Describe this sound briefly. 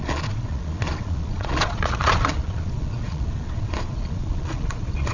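Crunchy baked coconut chips being chewed.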